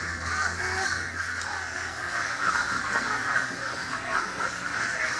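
Many birds calling at once: short overlapping calls that rise and fall in pitch over a dense chatter.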